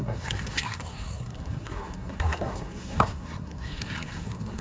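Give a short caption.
Scattered clicks and knocks of rod, reel and gear against a fishing kayak, with light water disturbance, as a hooked largemouth bass is played on a spinning rod.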